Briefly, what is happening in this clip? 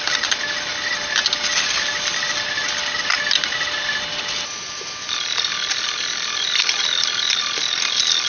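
Kitchen clatter at a stovetop: a frying pan, its lid, a metal spatula and a plate clinking and tapping in scattered sharp clicks, a few of them louder.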